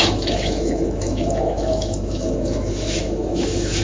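Half a lemon squeezed by hand over raw chicken pieces, its juice dripping onto the meat: a sharp squish at the start, then faint soft squishes and drips.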